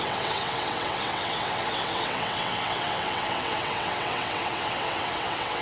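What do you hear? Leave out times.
Hot-air rework station blowing steadily, a constant airy hiss with a hum.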